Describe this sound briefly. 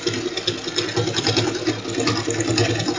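Sewing machine running steadily, stitching a decorative stitch through quilt fabric with a rapid, even clicking of the needle.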